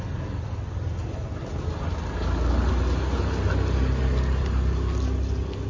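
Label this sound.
rumble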